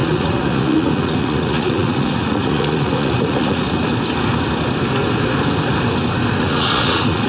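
Steady low rumbling room noise, even throughout with no speech.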